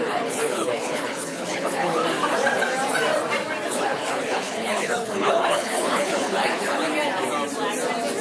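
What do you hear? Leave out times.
Many people talking at once: overlapping conversations with no single voice standing out.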